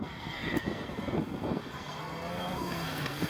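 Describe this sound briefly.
Distant race car engines running and accelerating.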